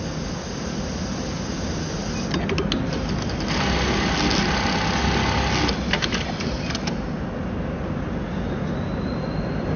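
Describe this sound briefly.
Hikari automatic elastic-band sewing machine running a test cycle.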